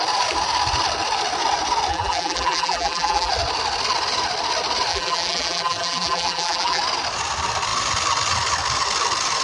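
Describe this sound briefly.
Small electric gear motor of a homemade RC dump truck whirring steadily as it drives under a full load of mangoes.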